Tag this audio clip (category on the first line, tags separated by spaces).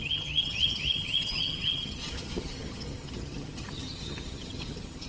Soundscapes > Nature
weather-data field-recording data-to-sound natural-soundscape phenological-recording Dendrophone modified-soundscape nature artistic-intervention raspberry-pi soundscape sound-installation alice-holt-forest